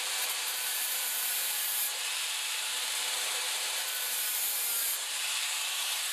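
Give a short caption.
Angle grinder with a flap disc running steadily as it grinds down two protruding bosses in a table saw's throat-plate recess.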